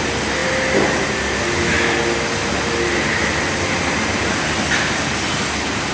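Steady background hum and hiss of a large room, with faint steady tones and no distinct sounds standing out.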